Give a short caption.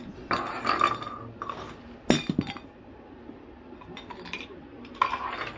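Metal cage bars and tray clanking and rattling as a cockatoo bangs and shakes them with its feet and beak, in several bouts of clatter.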